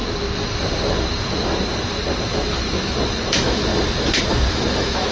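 Cab noise of an NS SGM Sprinter electric train: a steady low rumble with a thin high whine, and two sharp clicks a little under a second apart about midway through.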